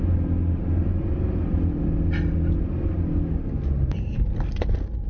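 Car cabin noise while driving: a steady low engine and road rumble, with a few short knocks and rattles in the second half.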